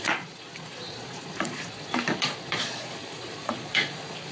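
Beef curry sizzling in oil in a nonstick pan as a wooden spatula stirs it. There are several sharp knocks and scrapes of the spatula against the pan: one just after the start, a few in the middle, and the loudest about four seconds in.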